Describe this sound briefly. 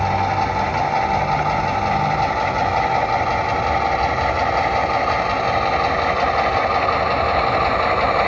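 HO scale model GP7's Soundtraxx Tsunami 2 sound decoder playing a diesel locomotive engine running, heard through the model's small speaker.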